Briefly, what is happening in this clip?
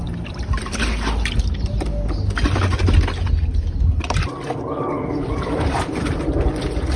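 Water trickling and pouring, with irregular sloshing.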